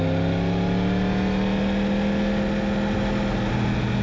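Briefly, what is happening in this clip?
Yamaha MT-10's crossplane inline-four running under way. The engine note holds steady.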